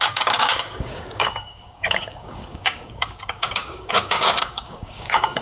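Light metallic clicks and clinks in short clusters: steel bolts being handled from a metal parts tray and started by hand into a VW/Audi 2.0T TSI intake manifold.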